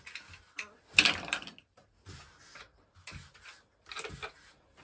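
Red plastic terminal caps being pulled off the posts of 6-volt golf-cart batteries and handled: a string of short clicks and rustles, the loudest about a second in.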